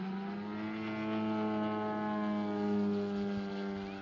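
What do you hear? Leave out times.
Engine and propeller of a giant-scale radio-controlled Extra 330SC aerobatic plane in flight: a steady drone that grows louder as the plane comes closer.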